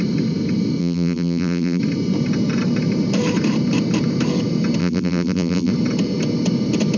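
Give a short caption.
Floppy disk drive running: a steady low whir from the spinning disk, with faint, irregular ticks and clicks of the read/write head stepping.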